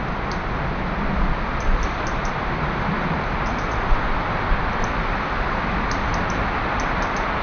Hohenkammer, Munich Germany - In the woods
In the woods, Birdsong